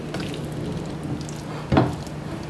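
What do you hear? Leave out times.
Shrimp and mushrooms sizzling in a nonstick frying pan, over a steady low hum.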